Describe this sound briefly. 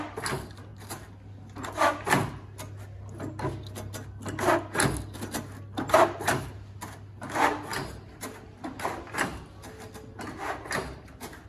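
Growcoon hand dispenser being worked.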